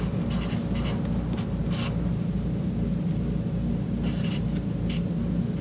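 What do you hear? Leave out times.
Felt-tip marker writing numbers and drawing a line on paper, in several short scratchy strokes with pauses between them, over a faint low hum.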